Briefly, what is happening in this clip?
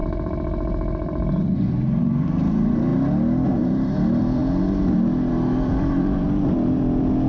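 Mercedes-AMG GT's twin-turbo V8, heard from inside the cabin, held at steady revs in first gear.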